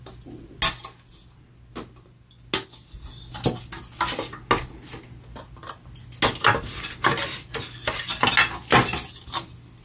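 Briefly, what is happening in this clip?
Hobby side cutters snipping plastic model-kit parts off their runner: a series of sharp clicks and snaps.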